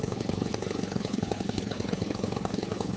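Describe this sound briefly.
Saito 125GK four-stroke model airplane engine running steadily.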